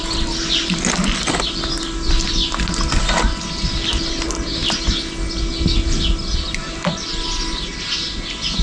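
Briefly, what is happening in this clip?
A flock of small birds chirping continuously, with quick overlapping chirps, and one sharp knock late on.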